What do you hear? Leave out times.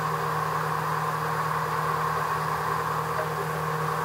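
A faint, steady motor hum with a constant low tone and a higher band above it, unchanging throughout.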